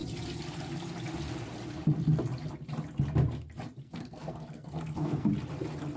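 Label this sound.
pouring water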